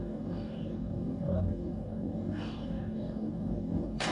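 Steady low hum of room noise, with one short, sharp noise about four seconds in.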